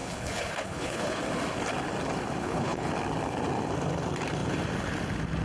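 Skateboard wheels rolling steadily over pavement, with a few sharp clicks along the way.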